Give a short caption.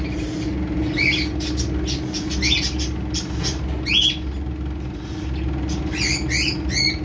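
Repeated short, high chirping calls from small animals, coming singly and in quick little clusters, over a steady low hum.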